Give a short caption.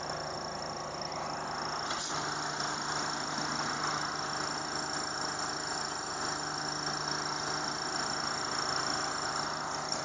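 Van-mounted high-pressure hot-water marker-post cleaner running, its engine and spray unit going steadily with a high-pitched whine over the engine note.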